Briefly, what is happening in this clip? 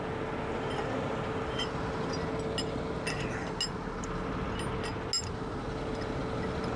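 Scattered sharp metal clinks of recovery chains and hooks being handled and rigged, about a dozen over the stretch, over a steady hum of running vehicles.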